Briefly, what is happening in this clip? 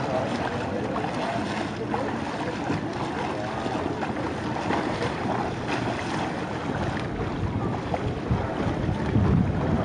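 Pool water splashing as a swimmer pushes off the wall and swims backstroke, arm strokes and kicks churning the surface.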